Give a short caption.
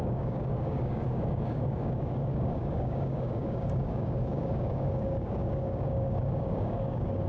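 Car cabin noise at highway speed: a steady low drone of engine and tyres on the road.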